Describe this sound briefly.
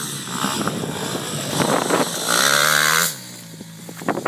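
Motocross bike engine revving hard, its pitch climbing and dropping again and again as the bike accelerates and shifts around the track.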